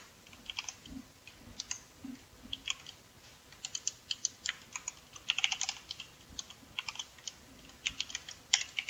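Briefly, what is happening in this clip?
Computer keyboard being typed on.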